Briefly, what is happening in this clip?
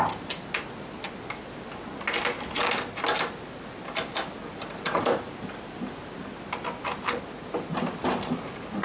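Metal engine parts and tools being handled as a rocker assembly goes back onto a small OHV engine's cylinder head: scattered clinks and knocks with short rattling bursts.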